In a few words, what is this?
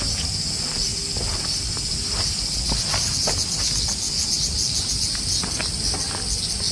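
insects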